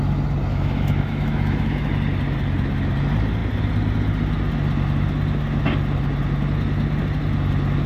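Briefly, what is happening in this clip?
Komatsu WA470 wheel loader's diesel engine idling steadily, its note shifting slightly in pitch a few times.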